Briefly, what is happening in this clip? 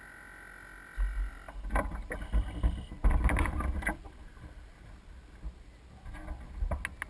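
A 1-meter RC Soling model sailboat's hull being lifted out of the water and carried.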